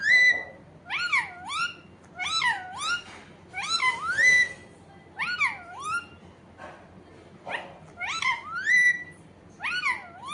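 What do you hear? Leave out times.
Pet parakeet calling.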